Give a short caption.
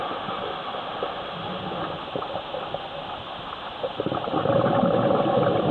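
Scuba regulator breathing underwater.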